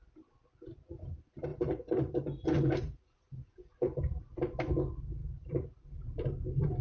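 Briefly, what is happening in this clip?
Hands handling the plastic scanner unit of an HP DeskJet GT 5821 printer during disassembly.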